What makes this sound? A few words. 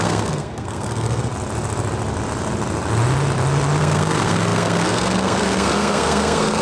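truck engine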